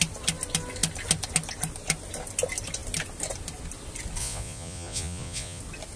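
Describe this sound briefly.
Transmission-hydraulic oil pouring from a plastic canister into a strainer funnel in an IMT tractor's gearbox filler.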